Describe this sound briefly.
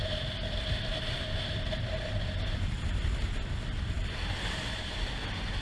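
Wind rushing over the camera microphone, with the Yamaha XTZ 250 Lander's single-cylinder engine running steadily at a highway cruise of about 90 km/h.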